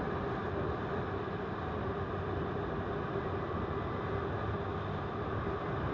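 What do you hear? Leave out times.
Motorcycle on the move heard through a helmet-mounted action camera: steady wind rush over the microphone with a constant engine hum at cruising speed.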